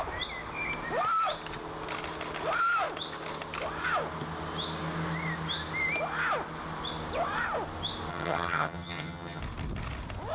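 A bird calling over and over, about once a second, each call rising and then falling in pitch, with short high chirps between the calls. Under them runs a steady low hum that stops near the end.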